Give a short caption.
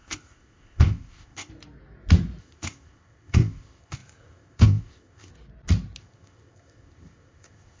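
Large kitchen knife chopping into the husk of a green coconut on a wooden chopping board.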